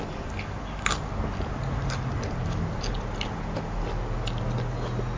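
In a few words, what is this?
eating noodles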